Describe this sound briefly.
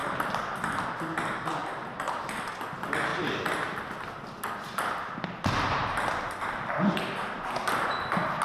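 Table tennis ball being hit back and forth, clicking off the paddles and bouncing on the table in rallies, with breaks between points.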